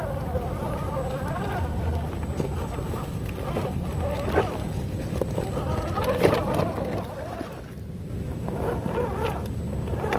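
Electric motor and gear drivetrain of an RGT EX86100 V2 RC crawler whining, the pitch wavering up and down with the throttle. It eases off briefly about eight seconds in. Two sharp knocks come about four and a half and six and a half seconds in as it works over the rocks.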